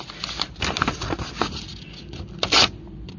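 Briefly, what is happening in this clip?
Knife blade slicing through a sheet of paper.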